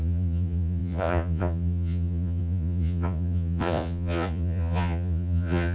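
A few light knocks and clicks from small objects being handled and set down, the loudest about three and a half seconds in, over a steady low hum.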